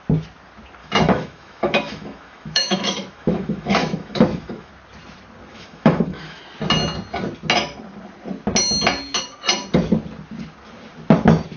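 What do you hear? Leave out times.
A big wrench repeatedly clinking against the screw and hex of a C-frame bushing press as it is cranked round in short strokes, drawing a bushing into a lower control arm.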